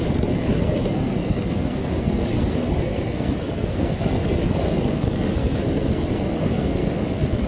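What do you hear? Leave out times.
Wind buffeting a GoPro's microphone on a road bike ridden at speed: a loud, steady low rumble.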